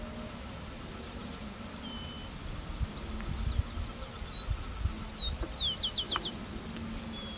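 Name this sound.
songbird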